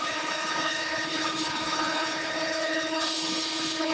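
CNC machining centre's router spindle running at a steady high speed, giving a constant whine. A short hiss breaks in about three seconds in and stops under a second later.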